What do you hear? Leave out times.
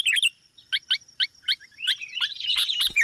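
Sooty-headed bulbuls (kutilang) calling in loud, rapid, chattering bouts broken by short pauses: an excited bulbul lure call (pikat) of the kind played to draw wild bulbuls in.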